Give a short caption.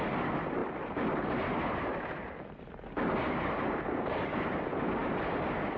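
Gunfire in a movie shootout.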